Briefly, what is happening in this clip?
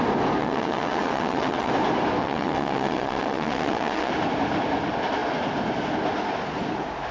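Regional train hauled by an E464 electric locomotive running past on the track.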